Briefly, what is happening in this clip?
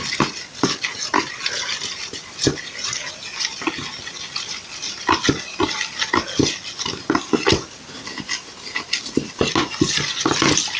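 Metal spoon stirring white glue and water in a plastic bowl.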